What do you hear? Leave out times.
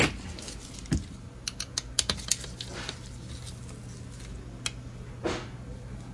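Irregular small plastic clicks and taps as the top shell of a Logitech G Pro X Superlight mouse is handled and worked apart to reach the switch module.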